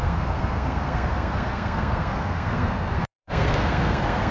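Steady low rumble of road traffic, echoing under a concrete bridge. The sound cuts out completely for a split second a little over three seconds in.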